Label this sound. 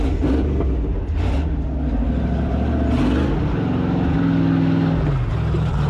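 jeep engine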